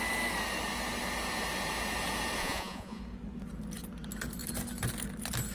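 Electric heat gun blowing hot air into a frozen deadbolt lock, switched off about three seconds in so that its fan winds down with a falling whine. Keys then jangle and click as a key is put into the lock.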